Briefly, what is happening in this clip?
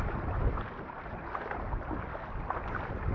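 Water splashing and rushing along a racing surfski's hull with the splash of paddle strokes, under constant wind buffeting on the microphone.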